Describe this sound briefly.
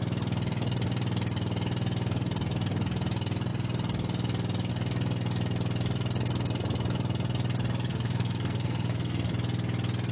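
Engine of a motorized outrigger boat running steadily under way, a constant droning note.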